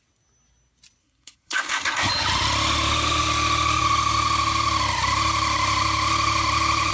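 2016 Yamaha FZ-09's 847 cc inline-three breathing through its stock exhaust: started nearly two seconds in with a brief crank, then idling steadily. A few faint clicks come before it fires.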